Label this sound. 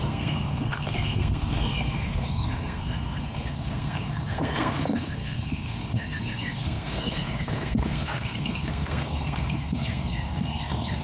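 ambience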